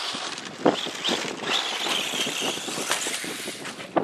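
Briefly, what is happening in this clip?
Traxxas Slash 4x4 VXL electric RC short-course truck running on a dirt track.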